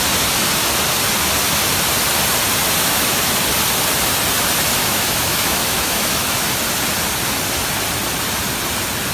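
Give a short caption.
Waterfall.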